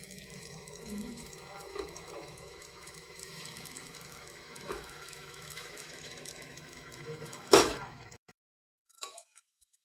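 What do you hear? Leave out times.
Hot oil sizzling in a pan as split red lentils are added by hand.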